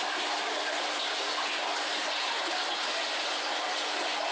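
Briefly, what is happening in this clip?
Aquarium water bubbling and splashing steadily from a heavy stream of bubbles in the tank, with a faint steady hum underneath.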